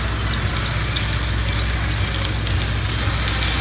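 O-gauge-style model train running steadily on its track, a continuous low hum and rumble with faint ticking.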